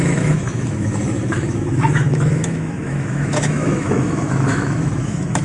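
A steady low engine-like hum, with a few sharp metallic clicks of a nut and steering tie-rod end being handled.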